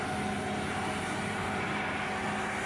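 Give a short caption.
Racing hovercraft engines and lift fans running with a steady drone.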